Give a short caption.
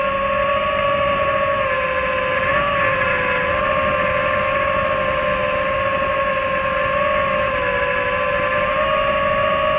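FPV drone's brushless motors and propellers whining steadily, the pitch wavering slightly with small throttle changes, over a rushing hiss of air.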